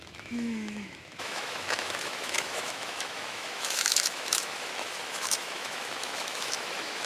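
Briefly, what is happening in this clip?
A plastic zip-top bag crinkling in quick bursts as it is handled, over a steady hiss of light rain.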